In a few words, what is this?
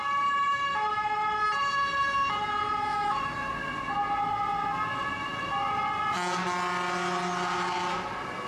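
fire truck siren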